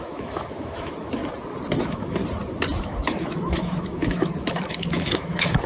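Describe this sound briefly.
Footsteps on wooden pier planks mixed with rubbing and knocking handling noise against the chest-mounted camera.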